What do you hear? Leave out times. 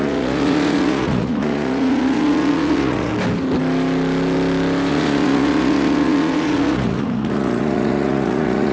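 Racing car engine accelerating hard up through the gears.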